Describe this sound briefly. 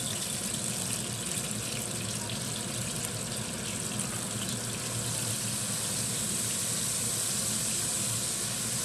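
Sauce sizzling and bubbling in a frying pan on the stove, over a steady low hum.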